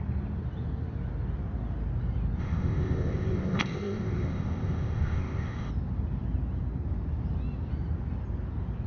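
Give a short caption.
A golf iron striking the ball off the tee.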